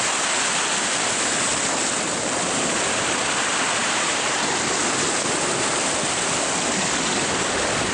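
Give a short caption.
Surf breaking and washing over shore rocks.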